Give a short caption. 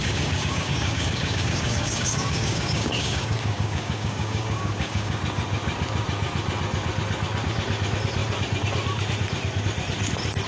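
An engine running steadily with a low, even pulse.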